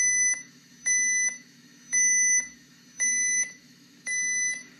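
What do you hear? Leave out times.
Underwater acoustic beacon test set beeping through its speaker as it picks up the DK120/90 beacon's pulses.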